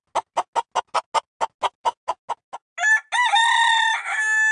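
A fast, even run of short pulses, about five a second, fading out, then a rooster crows once, ending on a long held note.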